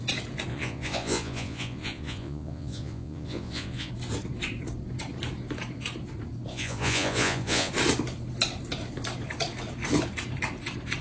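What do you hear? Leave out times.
Close-up eating sounds: chopsticks shovelling rice from a plate, with wet smacking chewing in bursts of quick clicks and pauses between mouthfuls.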